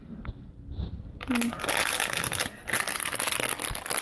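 Plastic Ring Pop candy wrapper crinkling as it is handled in the hand. The crinkling comes in fits from about one and a half seconds in.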